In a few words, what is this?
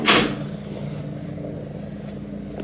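knocks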